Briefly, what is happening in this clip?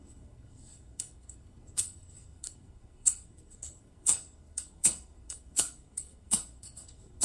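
Hand-held fire starter struck again and again over a small spirit (alcohol) burner to light it.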